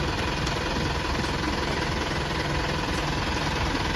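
Van engine idling steadily, a low, even rumble.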